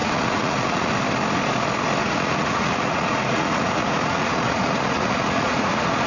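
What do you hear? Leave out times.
York 3-ton microchannel outdoor AC unit running steadily, compressor and condenser fan, while it is being charged with R-410A refrigerant after running low from a leak.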